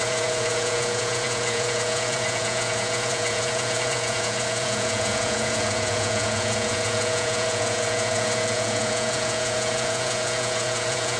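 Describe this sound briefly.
Milling machine running with an end mill cutting into a steel-coloured shotgun brake tube.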